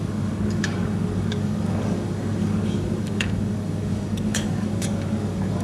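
Dining-room ambience of a buffet restaurant: scattered sharp clinks of cutlery and crockery, about eight in all, over a steady low hum.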